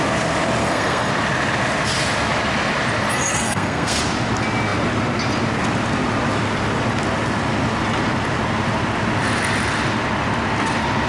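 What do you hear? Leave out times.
Fire apparatus engine and road noise as the ladder truck moves off.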